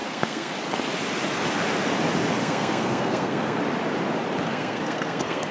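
Steady rushing wash of ocean surf on the beach, with a few faint ticks near the end.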